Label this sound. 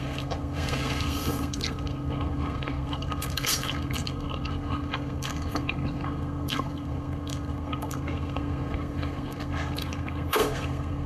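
eating noodles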